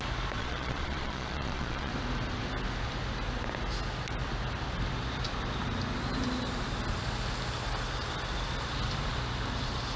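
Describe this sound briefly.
Diesel semi-truck engines running with a steady low rumble.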